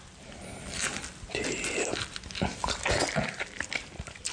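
Close-miked wet slurping and sucking at a squeezed orange half, with squelching of the pulp as it is pressed. The sounds come as a run of short wet bursts, starting about a second in.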